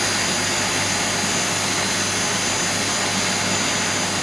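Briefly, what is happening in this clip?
Laser marking machine running while it marks denim: a steady fan-like roar with a low hum and thin high whines.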